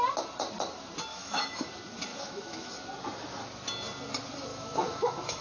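Metal spatula stirring spice paste frying in a metal karai, with sharp clinks and scrapes against the pan over a steady sizzle. The clinks come quickly in the first second or two, then more sparsely.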